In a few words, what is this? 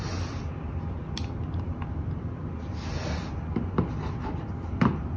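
clicking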